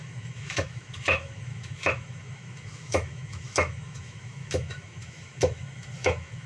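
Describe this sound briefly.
Cleaver chopping carrots on a thick wooden chopping board.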